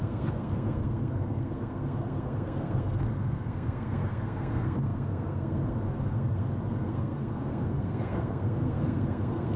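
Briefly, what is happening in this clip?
Steady low rumble of road and engine noise inside a car cabin cruising on a freeway, with a few faint ticks.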